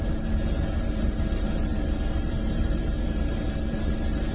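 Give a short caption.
Helicopter in flight: a steady low engine and rotor drone under a constant high turbine whine.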